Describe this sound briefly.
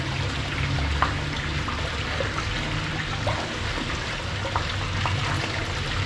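Small garden waterfall splashing steadily into a pond.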